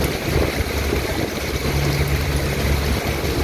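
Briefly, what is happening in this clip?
Motorboat engine running with a steady low hum, under the rushing of water breaking and foaming along the hull as the boat moves.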